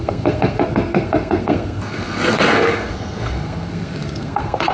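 Small measuring spoon tapping rapidly on a canister's rim, about seven quick knocks a second for over a second, then a short rush of noise and a few sharp glass clinks near the end while a green powder drink is mixed in a ribbed glass.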